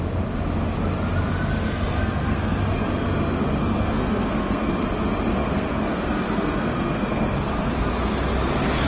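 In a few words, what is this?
street traffic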